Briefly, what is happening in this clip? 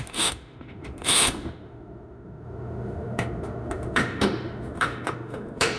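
Cordless impact tool run in short bursts, several times over, backing out the 10 mm fasteners of an engine underbody shield, over a steady low shop hum.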